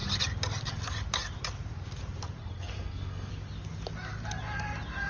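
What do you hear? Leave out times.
Chickens clucking and calling.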